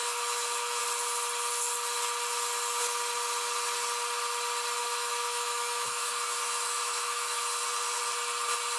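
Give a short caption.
Wood lathe running with a steady motor whine while a hand-held turning tool cuts a spinning blue-epoxy-and-cedar pen blank, a continuous hissing cut under the hum.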